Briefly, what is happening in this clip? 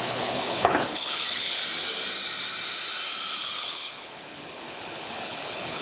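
LH-5101-S CNC wood router working through an automatic tool change.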